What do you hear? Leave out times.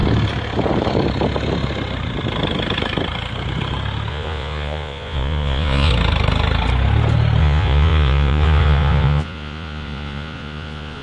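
Land Rover 110 County's V8 engine running at low revs as it crawls over rough ground, heard close.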